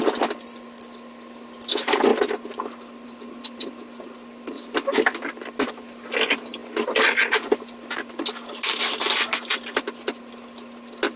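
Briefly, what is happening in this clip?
Leather straps and metal buckle hardware being handled: scattered clicks, light jingles and rustles, with a faint steady hum underneath.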